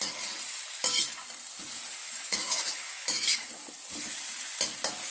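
Chicken pieces with onion and ginger-garlic paste sizzling in hot oil in an iron kadhai while a metal spoon stirs them, scraping and knocking against the pan several times.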